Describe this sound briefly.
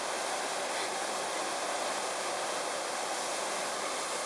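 Steady rush of water from a sheet-wave surf machine, its pumped water sheet pouring up and over the padded slope.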